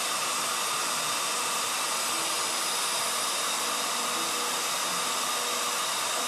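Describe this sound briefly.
CNC router spindle running as its bit carves into a wooden board: a steady whine over a rushing noise.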